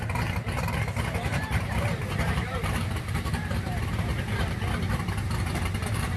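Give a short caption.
Drag race car engine at full throttle pulling away.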